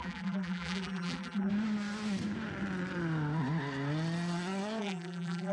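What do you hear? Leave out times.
Hyundai i20 WRC rally car's turbocharged 1.6-litre four-cylinder engine at full attack, revving hard and dropping in pitch at each quick gear change, with sharp cracks at times. The car passes several times in succession.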